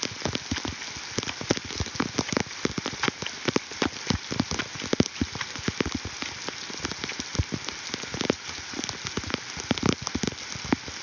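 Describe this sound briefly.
Heavy rain falling on flooded ground and puddles: a steady, dense patter of many drop impacts.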